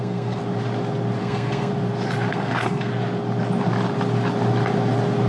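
Steady low hum of room tone with a faint steady tone, broken by a few short, soft rustles or clicks about halfway through.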